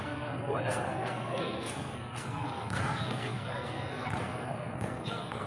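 Basketball bouncing on a concrete court: several separate, unevenly spaced bounces, the loudest about halfway through, with faint voices in the background.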